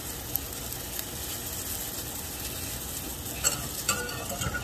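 Steady bubbling hiss of water at a rolling boil in a stainless saucepan, mixed with eggs sizzling in a skillet beside it. From about three and a half seconds in, a wire whisk starts clinking against the saucepan as butter is whisked into the water.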